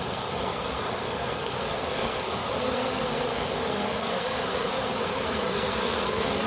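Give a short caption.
A swarm of honeybees buzzing steadily around a wooden nuc box, the hum of many bees flying at once.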